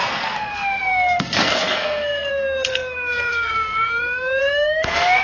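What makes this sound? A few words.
siren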